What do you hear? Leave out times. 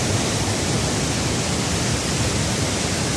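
Large waterfall in flood, white water pouring over and crashing against rocks: a steady rush with no let-up.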